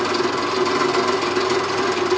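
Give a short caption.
Pillar drill running with a cutter side-milling a metal part as the table is swung by hand around the pillar.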